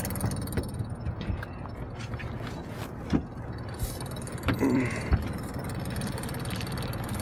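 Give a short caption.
Boat's outboard motor running steadily, with scattered sharp clicks and a few knocks over it.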